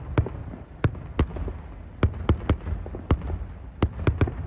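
Aerial firework shells bursting: an irregular run of about a dozen sharp bangs and pops over a steady low rumble.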